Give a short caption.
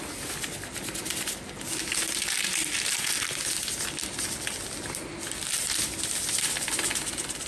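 Thin plastic bag crinkling and rustling as it is handled, in irregular bursts.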